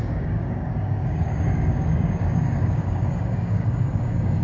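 Deep, loud, continuous rumble of the Mirage volcano show, with the hiss of its gas flame burst dying away in the first moment.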